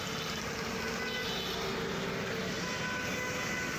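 A motorcycle engine idling with a fast, even low pulse. Over it, a vehicle horn from road traffic sounds in long held tones through most of the stretch.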